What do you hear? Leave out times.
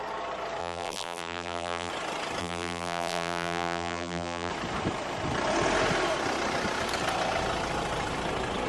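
A car's engine running at low revs as the car creeps slowly forward at walking pace, with a couple of sharp clicks part-way through.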